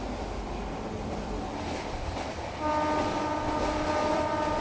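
Meter-gauge train running with a steady rumble of wheels on the track; about three seconds in, the locomotive's horn sounds one long, steady blast, warning a level crossing ahead.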